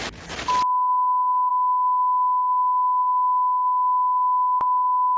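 Steady single-pitch test-tone beep, the stand-by tone of a 'technical difficulties' screen, starting about half a second in and held without change.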